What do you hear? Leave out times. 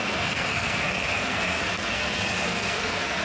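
HO-scale model trains on DC analog track, running with a steady rolling noise.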